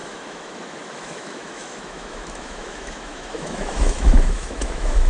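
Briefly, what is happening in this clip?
Fast river current rushing over a shallow riffle.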